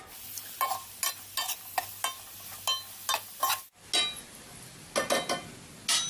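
A metal spoon clinking against a small pan as almonds, cashews and raisins are stirred while frying in ghee: a string of sharp clinks, about three a second, with a brief break about three and a half seconds in and a few more clinks after.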